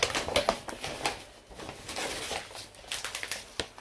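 Plastic and paper food packaging rustling and crinkling as items are handled and taken out of a bag, in irregular short bursts that thin out near the end.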